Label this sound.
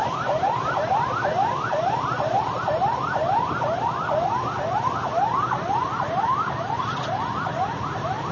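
siren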